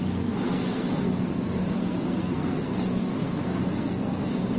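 Water bus under way: its engine runs with a steady low drone, under a constant rush of wind and water noise.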